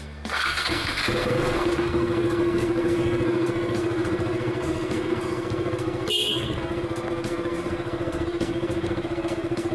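KTM RC 200's single-cylinder engine started on the electric starter: about half a second in it cranks briefly, catches and settles into a steady idle on a freshly fitted battery after long standing. A brief high-pitched beep sounds about six and a half seconds in.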